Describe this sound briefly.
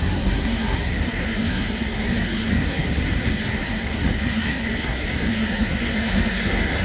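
ÖBB Railjet passenger train hauled by a Class 1116 Taurus electric locomotive passing at speed.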